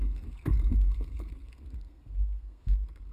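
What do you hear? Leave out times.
Water sloshing and splashing against a kayak hull with irregular sharp knocks and thumps, a handful of them loud, while a gaffed wahoo is worked alongside and hauled up against the kayak.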